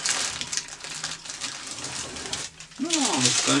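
Plastic packaging rustling and crinkling as it is handled, a continuous fine crackle for the first two and a half seconds or so.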